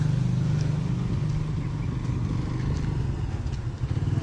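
Motorcycle engine running steadily close by, a low even hum.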